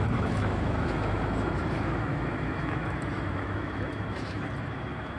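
Car engine idling: a steady low rumble that fades slightly.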